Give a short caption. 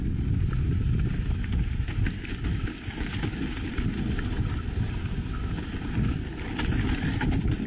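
Enduro mountain bike ridden fast down a dry, loose, dusty trail: a constant rush of tyres over dirt and wind, with frequent knocks and rattles from the bike.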